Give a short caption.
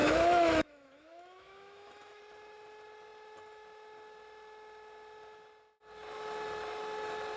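Electric mixer beating eggs and sugar to a pale foam.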